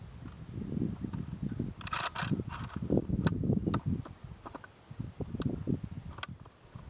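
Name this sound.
shotgun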